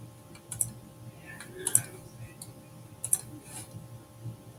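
About four faint, sharp clicks at a computer, spread over a few seconds as a slideshow is cleared and advanced to the next slide, over a faint steady electrical hum.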